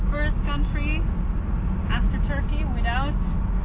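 Steady low road and engine rumble inside the cabin of a Toyota Land Cruiser 76 series at motorway speed, under a woman's voice talking and laughing.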